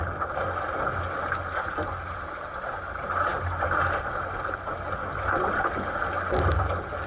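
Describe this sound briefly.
Water rushing and splashing along the hull of a 470 sailing dinghy under way, with irregular slaps of chop against the bow and low gusts of wind on the microphone.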